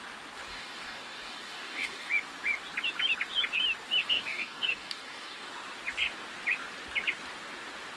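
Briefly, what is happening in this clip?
Small birds singing.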